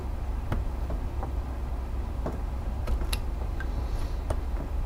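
Scalpel blade cutting and chipping into a plastic model-kit part, giving a string of small, irregular clicks.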